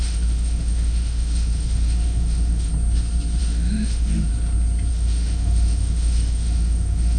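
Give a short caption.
Steady low rumble of a moving train heard from inside the carriage as it runs over the tracks, with a faint constant whine above it.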